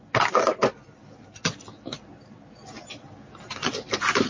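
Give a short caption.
Scattered light clicks and clinks of hands handling card and tools on a craft desk, with beaded and metal bracelets jingling on the wrist.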